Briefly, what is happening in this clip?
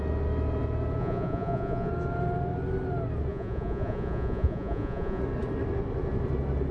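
Inside a 2011 New Flyer D60LFR articulated diesel bus on the move: the Cummins ISL9 diesel and Allison B500R automatic transmission running over a steady road rumble.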